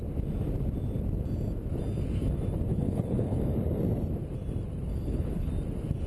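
Steady heavy wind rush on the microphone from the airflow of a paraglider in flight. A few faint, short, high beeps from a flight variometer come through now and then.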